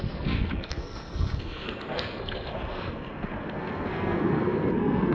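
Paddling arm strokes splashing through whitewater foam right beside a bodyboard-mounted camera, with the hiss and rush of surf. The rushing water grows louder about three and a half seconds in.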